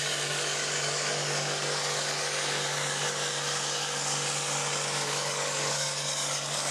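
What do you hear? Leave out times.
IHC 1455 diesel tractor engine running flat out under full load as it drags a weighted pulling sled.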